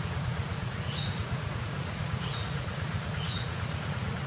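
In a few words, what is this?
bird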